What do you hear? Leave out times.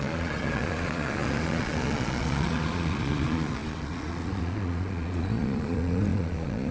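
Diesel engine of a Stagecoach tri-axle coach running as the coach pulls away past the camera and drives off, over steady road-traffic noise.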